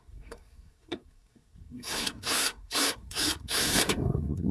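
Cordless drill cutting a hole through the Mazda MX-5's body panel above the wheel arch, run in a series of short bursts as the bit bites through the sheet metal.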